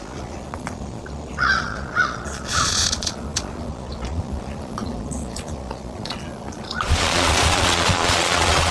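A bird calls a few times against a quiet background, with light clicks and a brief crinkle of a plastic squeeze pouch being handled. About three-quarters of the way through, steady rain on leaf litter comes in suddenly and is the loudest sound.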